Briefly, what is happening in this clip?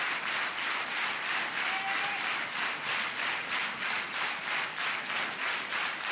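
Concert audience applauding after the show.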